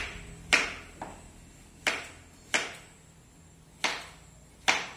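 Kitchen knife chopping pumpkin on a wooden cutting board: sharp knocks of the blade into the board, mostly in pairs, about six strokes in all.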